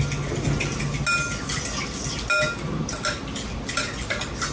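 Metal fork stirring a liquid marinade in a glass bowl, scraping and clinking against the glass. Two sharper clinks with a brief ring come about a second and two and a half seconds in.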